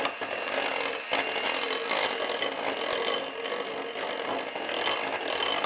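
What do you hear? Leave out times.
Electric hand mixer running steadily, its beaters churning thick cake batter and ticking against the glass bowl.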